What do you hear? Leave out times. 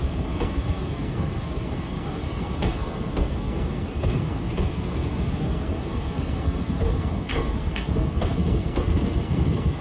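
Coaches of the Bhubaneswar Jan Shatabdi Express running past at speed: a steady rumble of wheels on rails, with sharp clicks as the wheels cross rail joints.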